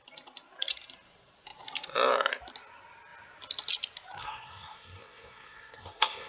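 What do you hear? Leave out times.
Computer mouse clicks and keyboard key presses, in short clusters of a few quick clicks with pauses between.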